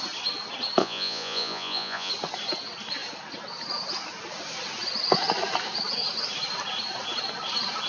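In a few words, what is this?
bird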